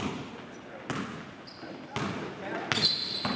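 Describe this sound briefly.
A basketball bouncing again and again on a hardwood gym floor, with short high-pitched sneaker squeaks as players cut and stop, all echoing in a large hall.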